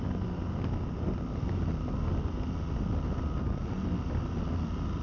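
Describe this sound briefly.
Triumph Trident T160's three-cylinder engine under way, its revs rising and falling through the gears.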